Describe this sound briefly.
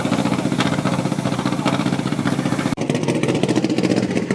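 Mitsubishi Lancer Evo 9 rally car's turbocharged four-cylinder engine running steadily at idle.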